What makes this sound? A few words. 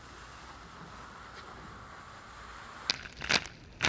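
garden fork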